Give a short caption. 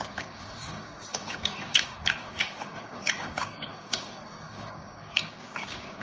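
A mouth chewing roast duck.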